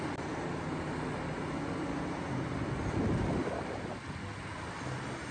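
Large Cat 6015B hydraulic mining excavator working, its diesel engine running under load with a dense mechanical rumble that swells louder briefly about three seconds in.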